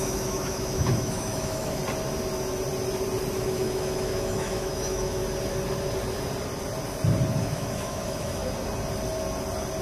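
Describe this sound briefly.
A plastic film blowing machine running: a steady mechanical drone from its extruder motors and cooling blowers, with constant tones and a high whine. Short, loud hisses break in a few times, the first carrying a brief whistle.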